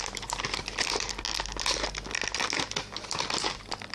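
Clear plastic toy packaging crinkling and crackling irregularly as hands handle it.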